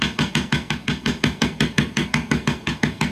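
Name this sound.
leather stamping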